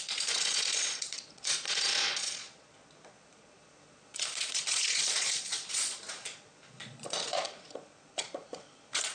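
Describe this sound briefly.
Plastic parts bags crinkling and rustling as they are opened and handled, with sharp clicks of small hard kit parts dropped or set down on a tabletop, two of them louder than the rest.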